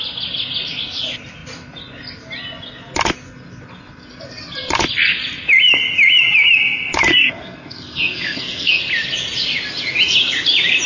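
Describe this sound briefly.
Songbirds chirping and singing in short, repeated phrases.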